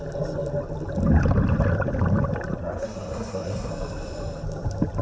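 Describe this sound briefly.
Underwater sound of a scuba diver breathing through a regulator.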